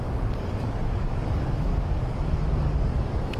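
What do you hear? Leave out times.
Wind rumbling on the microphone over sea surf at the shore, a steady low rumble.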